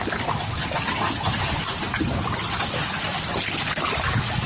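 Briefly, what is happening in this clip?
Shallow seawater washing over rocks and sand at the water's edge, with small irregular splashes and trickles.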